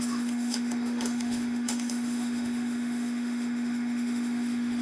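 A steady low hum at one unchanging pitch, with a few faint clicks or taps near the start and around two seconds in.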